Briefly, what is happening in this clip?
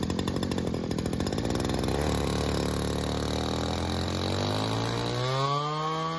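Robin NB351 brush cutter's small two-stroke engine running.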